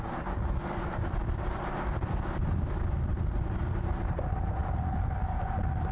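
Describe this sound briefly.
Vehicle engine and exhaust running loud under load.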